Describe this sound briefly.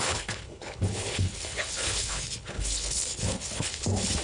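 Bubble wrap and plastic packing crinkling and tearing as it is peeled off by hand, with a few sharp knocks from the package being handled.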